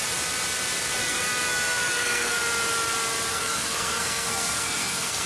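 Engine of a vintage GMP King Cobra RC helicopter whining in flight: a thin steady tone that sags slightly in pitch about two seconds in, under heavy steady hiss.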